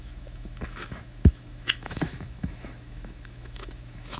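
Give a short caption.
Light, scattered taps and clicks over a low steady hum.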